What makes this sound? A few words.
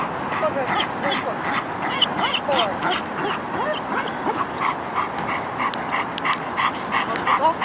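dog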